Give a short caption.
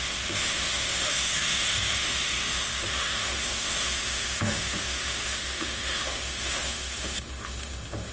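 Rice and morel pieces frying in a pot, stirred with a wooden spatula, with a steady sizzle.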